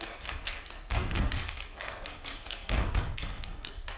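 Shoes stamping and tapping on a stage floor in a step-dance battle: quick sharp taps about four a second, with heavier stomps about a second in and again about three seconds in.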